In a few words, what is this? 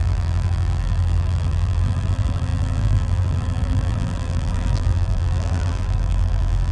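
motorcycle engine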